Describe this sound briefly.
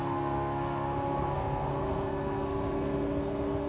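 Motorboat engine speeding up under way.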